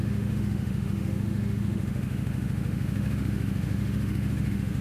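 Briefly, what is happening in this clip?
Ducati Panigale V4 Speciale's V4 engine idling steadily.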